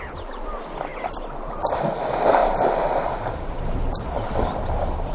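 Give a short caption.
Water splashing and sloshing as an African elephant swims and rolls, almost fully submerged, in a waterhole.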